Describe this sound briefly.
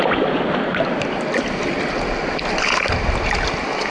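Mountain stream water running steadily.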